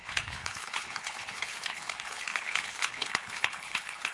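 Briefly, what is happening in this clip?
An audience applauding.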